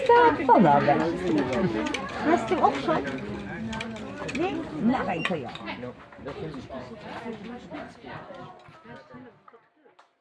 Hosingen, Luxemburg - Hosingen, nature park house, summer fair, consistance change
Auf dem Sommer-Familienfest des Naturpark Hauses an einem Zeltstand für chemische Versuche. Die Versuchsleiterin und Kinderstimmen.
At the summer family fair of the nature park house at a tent with chemical examples demonstrations. The voice of the instructor and kids.